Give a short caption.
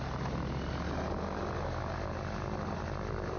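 Flexwing weight-shift microlight's engine and pusher propeller running steadily and loudly.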